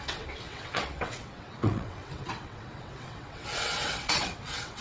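Scattered knocks and clinks of cookware being handled at the stove, a bottle, spoon and steel pot, with one heavier knock about two seconds in and a brief hissing rush of noise with a sharp clink about four seconds in.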